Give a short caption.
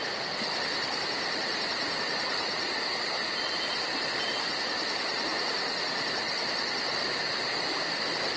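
A steady, unbroken insect chorus of dense even trilling, with a few faint short chirps now and then.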